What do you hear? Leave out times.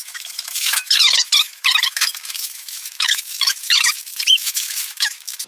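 Styrofoam packing insert squeaking as parts are pulled and worked out of it.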